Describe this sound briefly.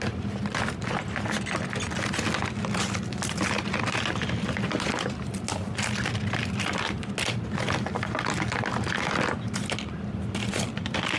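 Paper gift bags rustling and crinkling as things are pulled out of them and handled.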